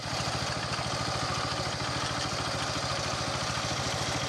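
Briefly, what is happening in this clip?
Kentavr MB 1010DE-6 walk-behind tractor's single-cylinder diesel engine running steadily while driving a belt-driven shaker potato digger along a row.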